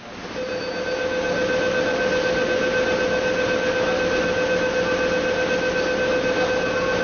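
Running sound of an MLR electric train's motor car. The Alstom GTO inverter and traction motors give a steady whine at one fixed pitch with higher overtones, over the rumble of the wheels on the track. The sound fades in over the first couple of seconds after a break, then holds steady.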